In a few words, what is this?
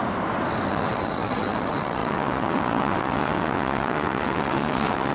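insect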